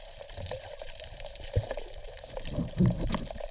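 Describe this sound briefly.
Muffled water sound picked up underwater by a submerged camera: a steady rush of sloshing and bubbling.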